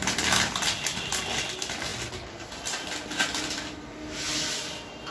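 Crinkling and crackling of a small plastic Lay's potato chip packet as it is handled and pulled open by hand, a run of quick sharp crackles.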